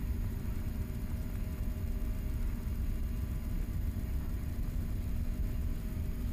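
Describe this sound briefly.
Airliner cabin noise while the aircraft rolls on the ground: a steady deep rumble of the engines and the wheels on the runway, with a few steady engine tones over it.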